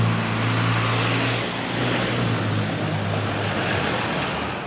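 Street traffic: a motor vehicle's engine running close by over a steady wash of road noise. The engine hum eases off about one and a half seconds in.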